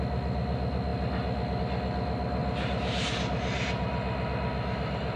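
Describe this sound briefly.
Several Canadian Pacific diesel locomotives moving slowly past with a steady, pulsing engine drone.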